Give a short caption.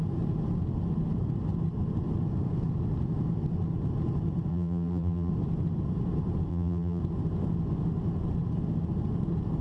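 Steady low rumble of cabin noise inside a climbing Boeing 777-300ER: airflow over the fuselage and the GE90-115B turbofans at climb thrust, even and unchanging, heaviest in the bass.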